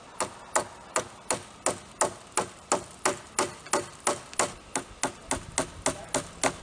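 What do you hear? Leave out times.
Steady hammering on a log-pole gate frame.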